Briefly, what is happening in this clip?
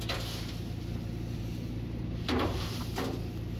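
An engine running steadily throughout.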